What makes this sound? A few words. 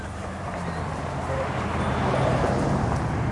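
car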